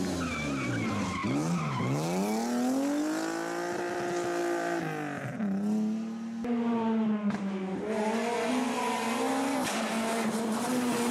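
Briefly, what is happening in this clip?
Rally cars driven flat out past the spectators on a tarmac stage, one after another, a Peugeot 208 rally car among them. The engines rev hard, rising and falling through gear changes and braking, with tyre squeal.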